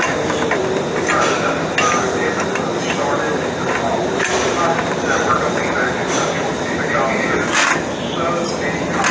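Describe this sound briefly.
Short pieces of square steel tubing clinking and scraping against a steel work table as they are handled and set down.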